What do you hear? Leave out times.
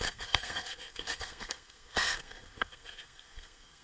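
Footsteps and rustling handling noise from a camera carried on foot: a run of sharp clicks and scrapes.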